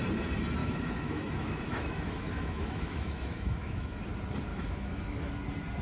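Freight train's empty flat wagons rolling past on the rails with a steady rumble, then Adelaide Metro 3000-class diesel railcars running as they approach the station.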